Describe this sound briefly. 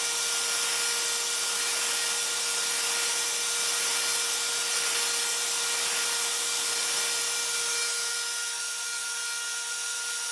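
CNC router spindle running with a steady high whine while its thin tapered bit carves into wood.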